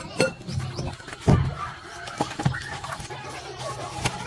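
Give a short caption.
Rattling and clattering of work around a farm thresher on a jack.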